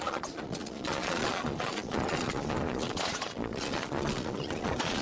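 Scrap metal clattering and banging as it is unloaded and thrown onto a scrap pile: a dense, continuous run of knocks and rattles.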